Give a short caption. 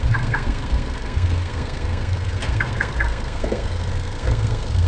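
A Toyota Rush's four-cylinder VVT-i petrol engine idling steadily, with scattered light clicks and knocks.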